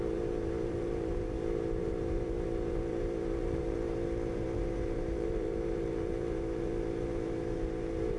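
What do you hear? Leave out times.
Jawa Betka 50 moped engine running steadily under way.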